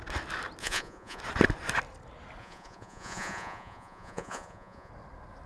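Crackling, clicking and scraping as the broken foam pieces of a crashed RC plane are handled and picked up from the grass. A quick run of sharp crackles in the first two seconds, a brief rustle about three seconds in, and a few more clicks after that.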